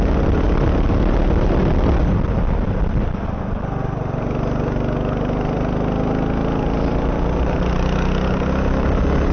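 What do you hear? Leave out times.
Honda 390 cc single-cylinder four-stroke kart engine at racing speed, heard from the driver's seat.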